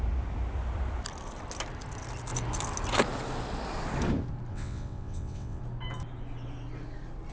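Clicks and clinks of a delivery bag and its fittings being handled, with a sharp click about two and a half seconds in. A steady low elevator hum follows, with a short beep about five and a half seconds in as a floor button is pressed.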